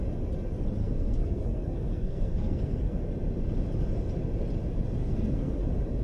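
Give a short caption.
BNSF freight train of coal gondola cars rolling past, a steady rumble of steel wheels on the rails.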